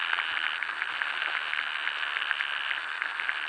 underwater life in river Lielupe
Vidzeme, Latvija, 21 July